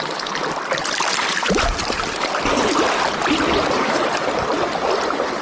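Shallow creek riffle flowing, a steady rushing of water, with a few brief louder swishes between about a half and three and a half seconds in.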